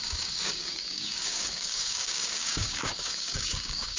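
Plastic bags and snack wrappers crinkling as the offerings in a woven basket are handled, with a few short soft knocks in the second half.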